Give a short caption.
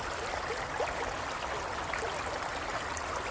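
Small rocky stream flowing over and between boulders in little cascades: a steady rush of water with many small splashes.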